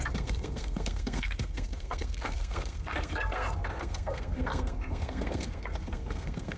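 Soldiers' boots running and scrambling over rubble and broken boards, a rapid uneven clatter of footsteps and knocks with equipment rattling, over a steady low rumble.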